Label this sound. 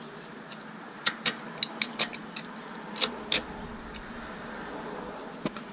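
blade scraping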